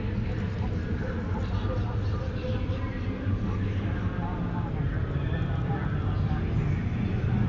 Silverstone Circuit, Towcester, UK - british motorcycle grand prix 2021 ... moto three ...
moto three qualifying two ... wellington straight ... dpa 4060s to Zoom H5 ...
England, United Kingdom